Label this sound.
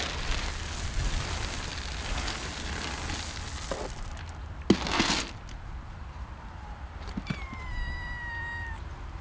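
kitten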